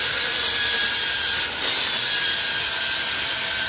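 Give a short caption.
Drill-driven sanding disc rubbing against a spinning juniper vase on a wood lathe, with the drill motor giving a steady whine that wavers a little in pitch.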